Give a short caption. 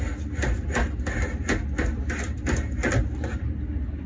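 Small metal offset spatula scraping through cream and clicking against the metal springform pan as the filling is smoothed over the biscuit base: a run of short scrapes.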